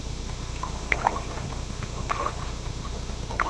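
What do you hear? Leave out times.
Kayak paddle strokes in calm lake water.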